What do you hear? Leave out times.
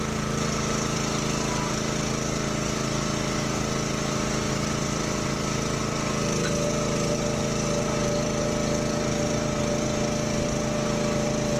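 Small engine of a towable boom lift's hydraulic power unit running steadily under load while the upper boom is raised.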